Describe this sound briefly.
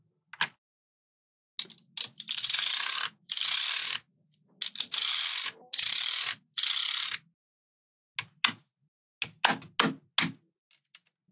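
Small magnetic balls clicking and snapping together as blocks of them are handled and placed.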